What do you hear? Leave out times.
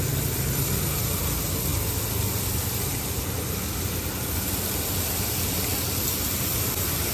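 Steady low rumble with an even hiss over it: street-food stall cooking noise, fish frying on a hot griddle over a gas burner.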